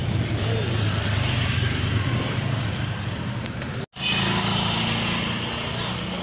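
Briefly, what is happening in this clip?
Street ambience of motor traffic, with motorcycle engines running and some voices.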